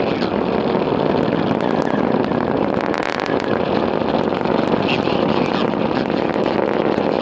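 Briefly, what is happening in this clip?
Distant rumble of the Falcon 9's nine Merlin first-stage engines, heard from miles away as a steady roar broken by sharp crackles.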